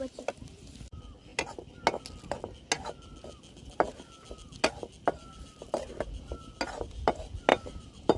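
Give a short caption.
A metal ladle stirs and scrapes in a kadhai of onions and tomatoes frying in oil over a wood fire, making irregular clinks and scrapes over a low sizzle.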